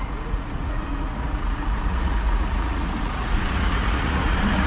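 Sapporo Municipal Subway Tōhō Line train running through the station on its rubber tyres, a rumble that grows louder about two seconds in.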